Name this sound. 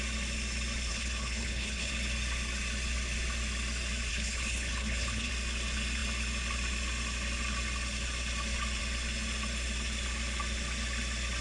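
mechanical hum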